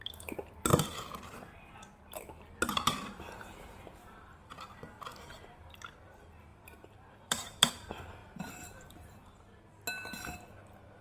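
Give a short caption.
Metal spoon clinking and scraping against ceramic noodle-soup bowls.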